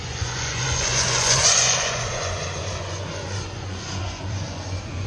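Radio-controlled Elite Aerosports Havoc turbine sport jet making a pass overhead. Its whooshing whine grows loud, peaks a little under one and a half seconds in, then falls in pitch and fades as it goes by.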